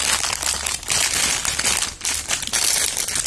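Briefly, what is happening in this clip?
Plastic packaging of a Maggi Mi Goreng instant-noodle packet and its seasoning sachets crinkling and rustling as they are handled and opened by hand. The crinkling goes on almost without a break, stopping briefly a few times.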